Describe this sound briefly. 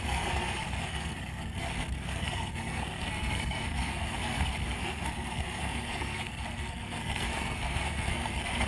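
Motorcycle cruising at road speed.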